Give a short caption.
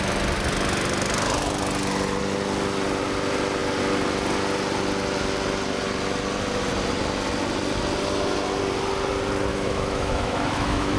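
Florabest petrol lawn mower's Briggs & Stratton engine running steadily.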